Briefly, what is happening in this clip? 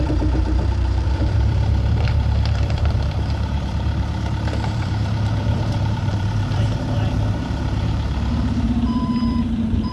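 Machine engine running steadily as a backhoe loader tows an old trolley coach.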